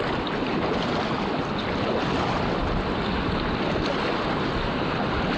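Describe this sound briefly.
Fast river current rushing and splashing around a packraft riding choppy water, a steady wash of water noise with wind buffeting the microphone.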